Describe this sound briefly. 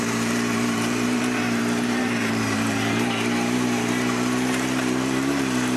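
Side-by-side UTV's engine running steadily as it drives a rocky dirt trail.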